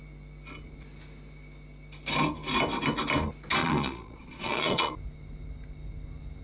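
The rusty sliding jaw of a 1930s Adriance adjustable wrench is dragged along its rust-coated bar and off the end, metal scraping on metal in three rough strokes, the middle one loudest.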